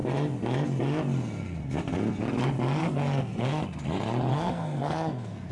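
Modified Datsun drag car's engine revved in repeated short blips while the car creeps forward, its pitch rising and falling about once or twice a second, with sharp cracks between the blips.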